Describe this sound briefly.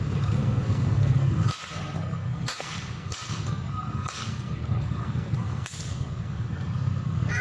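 Long Indonesian whips (pecut) being cracked by several men in turn.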